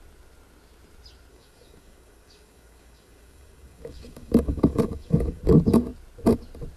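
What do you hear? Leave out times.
A small bird chirping in four short phrases over a faint steady high hum, with a couple of soft thumps.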